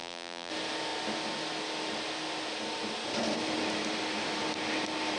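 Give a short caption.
Running noise inside a Tokyu 8500-series electric commuter car under way: a steady rumble of wheels and traction motors with a few steady humming tones.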